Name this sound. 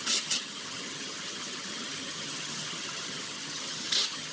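impact driver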